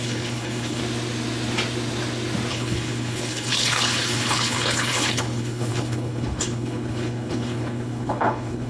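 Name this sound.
cooking pot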